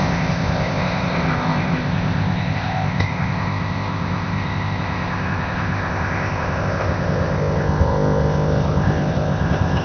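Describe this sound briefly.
Kubota BX2360 compact tractor's three-cylinder diesel running steadily under load as it pulls a rear rotary tiller.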